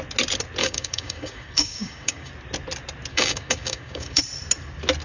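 Torque wrench ratcheting on the bus wheel-hub nuts as they are torqued one by one: irregular ratchet ticks, with a few sharper, louder clicks, the loudest about two seconds in and again past four seconds.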